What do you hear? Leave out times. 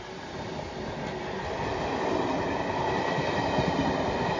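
Test train passing at speed: the steady rolling rumble of coach wheels on the rails builds, holds.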